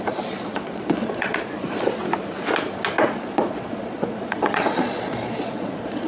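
Irregular small clicks and knocks of a hand working a rubber fuel hose onto the fuel selector valve fitting of a generator, with the hose and fingers tapping the plastic housing; most of the clicks fall between about a half and four and a half seconds in.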